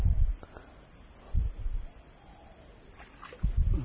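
Insects chirring in one steady high-pitched drone, with a few short low thumps at the start, about one and a half seconds in, and near the end.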